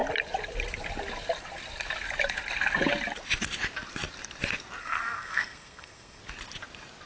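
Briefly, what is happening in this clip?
Swimming-pool water splashing, sloshing and gurgling right at a GoPro as it goes under and back above the surface.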